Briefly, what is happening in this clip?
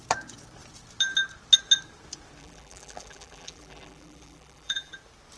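Metal spoon and fork clinking against a ceramic bowl as a salad is tossed: about a dozen light, irregular clinks, each with a brief ring.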